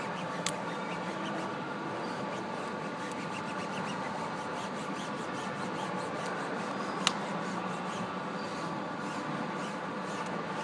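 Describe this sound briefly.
Steady background hum under faint rubbing and scraping as a protective film skin is handled and smoothed onto a laptop.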